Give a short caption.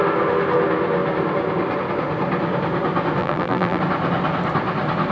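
Chime steam whistle of a Shay geared steam locomotive blowing long blasts.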